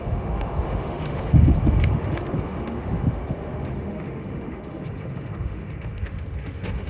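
Wind rumbling on the microphone, strongest in a gust a little over a second in, with faint clicks of cats chewing raw fish scraps.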